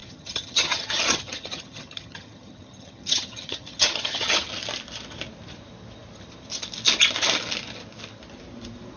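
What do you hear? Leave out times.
Hands sorting Panini Donruss Optic baseball cards and setting them onto stacks on a table.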